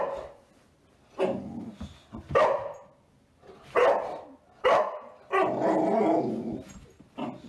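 Boxer dog barking in a play bow: about seven loud barks roughly a second apart, one drawn out longer about five and a half seconds in.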